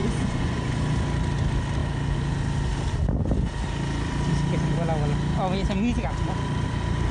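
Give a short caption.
Small motorcycle engine running steadily while riding along, with a couple of short high toots early on.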